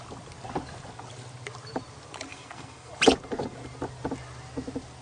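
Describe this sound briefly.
Kayak on calm water: scattered small splashes and knocks of the paddle and water against the hull.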